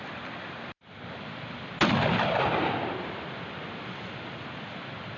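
A single shot from a 12-bore semi-automatic shotgun, one sharp blast about two seconds in, with an echoing tail that fades over about a second.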